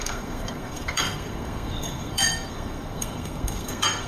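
Metal cutlery clinking against ceramic bowls and plates while people eat. There are four sharp clinks about a second apart, each ringing briefly at a high pitch, and the loudest comes a little past halfway.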